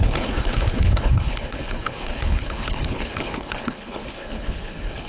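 Mountain bike's rear freehub ticking steadily, about six clicks a second, as the bike coasts down a dirt trail, over a low rumble of the tyres and bumps. The ticking stops about three and a half seconds in and starts again near the end.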